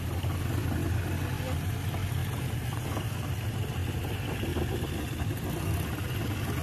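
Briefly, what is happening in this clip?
A vehicle engine running steadily with a low drone while on the move.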